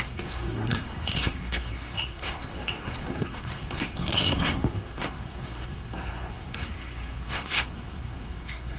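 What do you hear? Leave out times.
Scattered metal clicks, taps and clinks, a few with a short ring, as a brake rotor and hub hardware are handled by hand.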